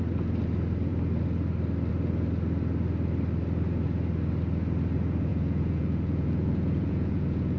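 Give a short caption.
Subaru WRX (GC8) turbocharged flat-four engine running with road noise on the move.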